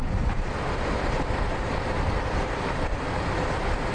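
Wind buffeting the microphone outdoors, a loud, uneven low rumble with a broad hiss over it.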